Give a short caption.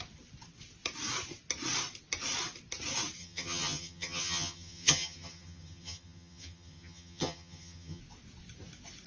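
Palette knife scraping and spreading paint on a palette as colours are mixed: many short scraping strokes with occasional sharp clicks of the blade.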